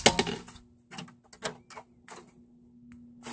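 A short scraping rush, then a string of light, irregular clicks and taps as the metal control box of a swing-gate operator and its cover are handled, with a faint steady hum underneath.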